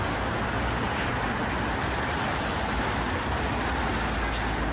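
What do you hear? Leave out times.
Steady rumble and hiss of road traffic, an even city ambience with no single sound standing out.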